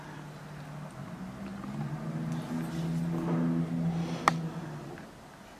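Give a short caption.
Short sharp plastic clicks and taps of wire-harness connectors being handled and fitted onto a heat press's control board.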